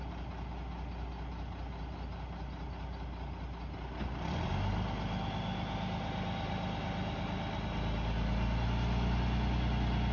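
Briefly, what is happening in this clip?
Mack RD roll-off truck's diesel engine idling.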